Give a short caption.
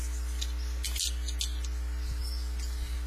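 Steady low electrical hum with a few short sharp clicks as a caulking gun and its tube are handled.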